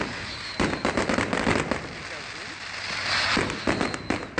Content warning
I made the recording in the town of Denholm in Scotland. In the recording you can hear fireworks, firecrackers. You can also hear the sounds of conversations in the crowd, screams of children, the sounds of a burning fire.On November 5 this year people across the UK light bonfires, let off fireworks, and burn effigies of a man named Guy Fawkes. The reason we do this is because it’s the anniversary of the Gunpowder Plot (1605); a failed attempt to blow up the Houses of Parliament in London by a group of dissident Catholics.
explosion, rockets, fire-crackers, boom